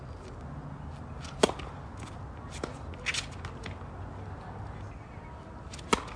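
Tennis balls struck by rackets on a hard court: a sharp pock about one and a half seconds in, fainter hits from the far end in the middle, and another sharp strike near the end as a serve is hit.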